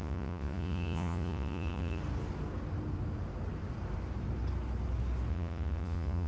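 Steady low rumble of passing road traffic on a highway, with no single event standing out.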